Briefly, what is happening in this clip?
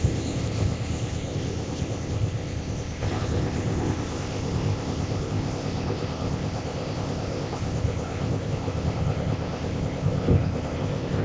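Compressed-air paint spray gun hissing as it lays the top coat on a car bumper, in long passes that stop and start, over a steady low hum.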